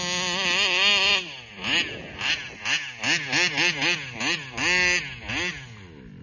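Taylor 35cc reed-valve two-stroke engine in a large RC car, held at full throttle but surging: the revs climb and drop again and again, about two to three times a second, as if the throttle were being let off. The owner suspects a faulty carburetor. The engine sound fades away near the end.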